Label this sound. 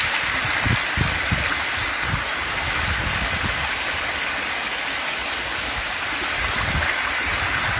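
stream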